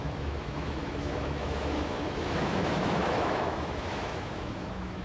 淡水海關碼頭, New Taipei City - Sound wave
At the quayside, Sound wave, The sound of the river
Zoom H2n MS+XY
New Taipei City, Taiwan, 24 August, ~16:00